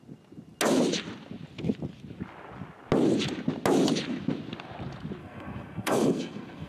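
F-Class target rifles firing on the 600-yard line: about five sharp shots at uneven intervals, each followed by a rolling echo that dies away over a second or so.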